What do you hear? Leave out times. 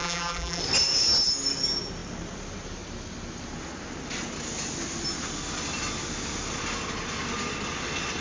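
Small diesel switcher locomotive running as it moves slowly along the track.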